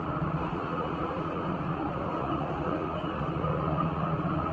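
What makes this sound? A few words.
traffic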